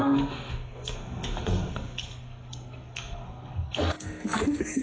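A voice trails off in the first half second. Then come scattered light clicks and knocks of a clear plastic food container being handled on a wooden floor as a golden retriever noses at it.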